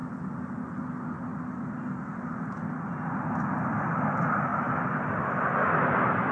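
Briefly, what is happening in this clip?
Jet engine noise of a low-flying Airbus A380 airliner and a formation of small jets.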